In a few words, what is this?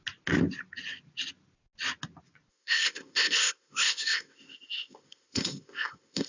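keyboard clicks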